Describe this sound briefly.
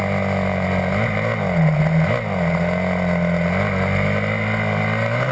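Yamaha YZ250F dirt bike's single-cylinder four-stroke engine running on a trail ride, its revs rising and falling over and over with the throttle and gear changes.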